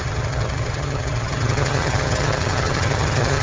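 Desktop PC running as Windows restarts: a faint, steady low hum, a little louder from about halfway through.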